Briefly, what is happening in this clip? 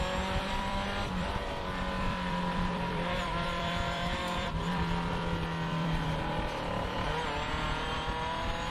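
Triumph vintage race car's engine heard from the open cockpit, revving up again and again as it pulls through the gears and dropping in pitch at each shift and lift, over steady wind rush.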